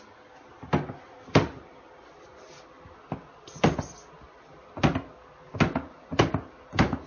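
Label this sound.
hands knocking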